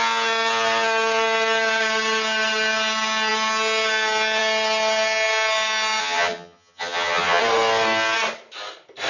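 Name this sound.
power tool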